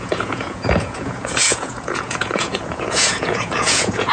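Trigger spray bottle of Windex squirting, three short hissing sprays a second or so apart, with a few light knocks between them.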